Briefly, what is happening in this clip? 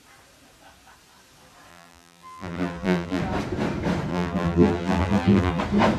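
Steam train running, heard from inside a passenger carriage.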